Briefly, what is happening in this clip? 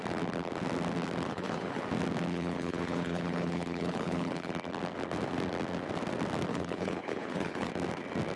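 Thorp T-18's piston engine and propeller running under power through a loop, heard from the cockpit as a loud, dense rasp mixed with airflow noise.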